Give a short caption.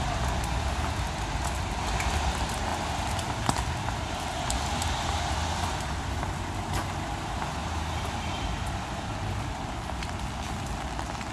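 Street traffic on wet roads.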